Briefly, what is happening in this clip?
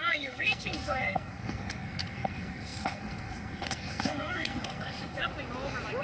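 Tennis balls being hit with rackets and bouncing on a hard court, heard as a few sharp, widely spaced pops.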